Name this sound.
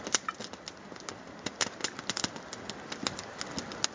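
campfire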